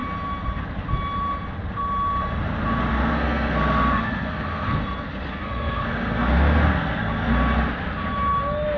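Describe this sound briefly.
A box truck's reversing alarm beeps at a steady pace over the low running of its diesel engine as the truck backs toward a ferry's loading ramp.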